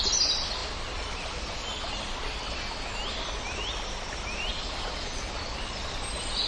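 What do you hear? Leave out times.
Songbirds chirping and trilling in short, high calls that come in clusters, over a steady background rush of a distant waterfall.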